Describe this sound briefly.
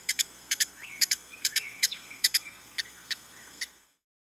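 Hummingbird twittering.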